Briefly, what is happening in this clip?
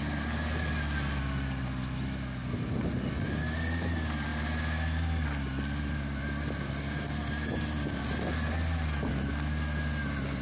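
Kawasaki ZX636 sportbike's inline-four engine running at low revs, rising and falling with repeated throttle blips during slow, tight manoeuvring.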